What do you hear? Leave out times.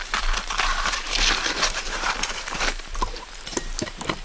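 Old asphalt shingles being pried up and torn off a wooden roof by hand: irregular scraping, crackling and knocking.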